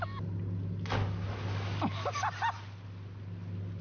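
Steady low machine hum, with a couple of short shouts and a brief rush of noise about a second in.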